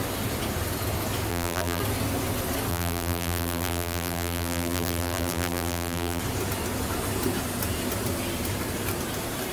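A Mitsubishi J-series escalator, installed in 1996, running under a rider with a steady low hum from its drive and moving steps.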